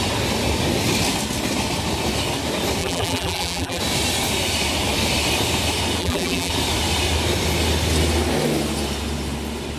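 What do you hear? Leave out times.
Rajdhani Express passing at speed behind a WAP-7 electric locomotive.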